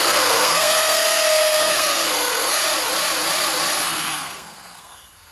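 Handheld power tool running under load for about four and a half seconds, its motor pitch dipping and wavering as it bites, then spinning down with a falling whine once released.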